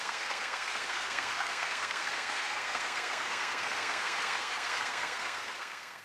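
A large concert-hall audience applauding steadily, the clapping fading away near the end.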